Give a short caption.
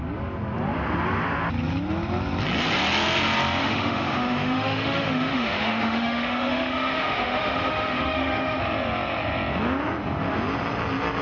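Two separate drag runs by pairs of gasser drag cars, their engines at full throttle. The engine pitch climbs and drops back again and again as the cars pull away and shift.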